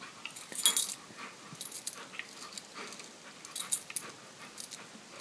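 A Samoyed puppy rolling on carpet with its paw stuck in a rubber ball toy: faint scattered clicks and rustles with soft dog sounds, the loudest about half a second in.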